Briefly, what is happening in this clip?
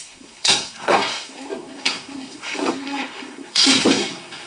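Hard plastic parts of a dismantled Air Wick automatic air freshener being handled and pried apart: a few faint ticks.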